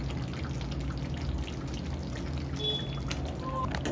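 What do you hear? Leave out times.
Thick spinach gravy simmering in a pan, with many small bubbles popping over a low steady hum.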